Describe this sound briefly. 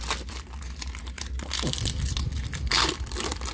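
Foil Pokémon booster-pack wrapper crinkling as it is torn open by hand.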